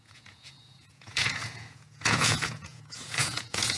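Sheet of loose-leaf paper rustling as it is handled and folded, in about four short bursts starting about a second in.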